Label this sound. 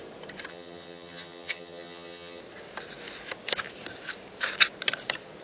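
clicks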